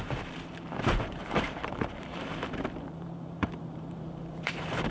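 Parcels being stacked on a cardboard box: sharp knocks and thumps as plastic-wrapped mailers and small boxes are set down, with plastic crinkling between them. Fewer, isolated knocks follow in the second half.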